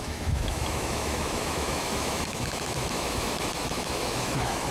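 Pop-up lawn sprinkler spray head running close up, with a steady hiss of water spray. Midway comes a series of small sharp clicks as the head is twisted by hand to adjust its spray.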